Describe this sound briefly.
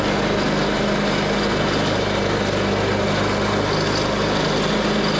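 Craftsman T130 riding lawn mower engine running steadily while mowing dry grass.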